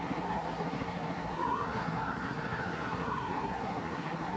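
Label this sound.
siren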